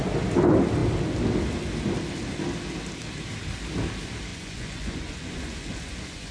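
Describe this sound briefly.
Thunderstorm: steady rain with rolling thunder.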